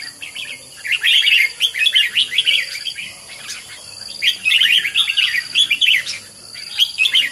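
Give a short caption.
Red-whiskered bulbul singing.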